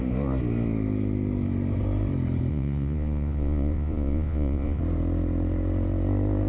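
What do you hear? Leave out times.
The 2022 Honda CRF250R's single-cylinder four-stroke engine, heard on board while the dirt bike is ridden hard. It revs up and falls back again and again as the throttle is opened and closed.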